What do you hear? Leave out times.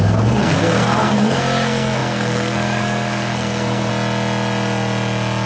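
Supercharged V8 muscle car doing a burnout.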